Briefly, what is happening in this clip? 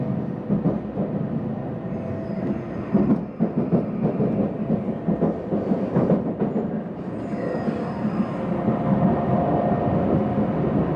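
Cabin noise inside a moving Shinkansen Hikari train: a steady rumble of the running train.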